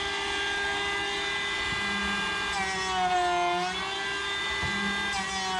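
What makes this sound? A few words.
electric planer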